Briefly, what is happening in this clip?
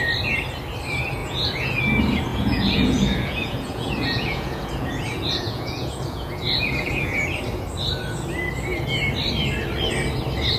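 Dawn chorus of many songbirds chirping and singing over a steady low background rumble.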